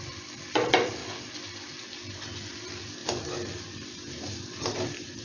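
Tomatoes, green chillies and onions frying in oil in a kadai with a faint sizzle, while a metal spatula stirs them, scraping the pan a few times.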